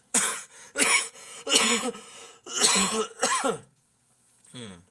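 A man coughing hard in a run of about five loud coughs with voice in them, then a softer cough near the end, as though something he ate went down the wrong way.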